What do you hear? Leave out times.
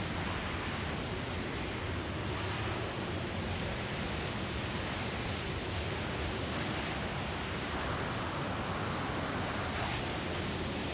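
Steady, loud rush of freefall wind across a helmet-mounted camera's microphone as skydivers fall at speed.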